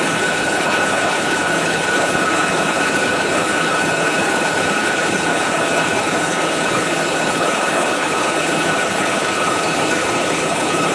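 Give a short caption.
Steady, quiet factory machinery noise: an even hiss with a faint, constant high-pitched whine and no distinct impacts.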